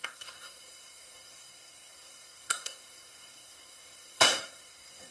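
Stainless-steel spice tins and a small steel bowl being handled over a glass mixing bowl: a few light metallic clinks, then one much louder metal clatter about three-quarters of the way through.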